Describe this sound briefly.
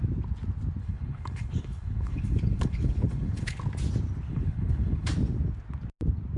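Tennis racquets hitting the ball in a doubles rally: a serve.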